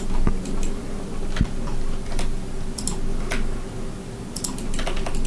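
Irregular clicks of a computer keyboard and mouse, about a dozen sharp taps scattered a fraction of a second to a second apart, over a faint steady hum.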